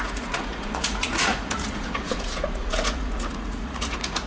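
Thin plastic packaging crackling and clicking as it is handled and tipped over a plastic chopper bowl, with bacon pieces dropping in. The clicks are irregular, several a second, with a few louder knocks about one and a half seconds in.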